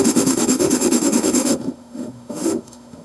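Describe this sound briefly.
A cylindrical diamond sharpening rod is filed along the scallops of a serrated bread knife clamped in a guided sharpener.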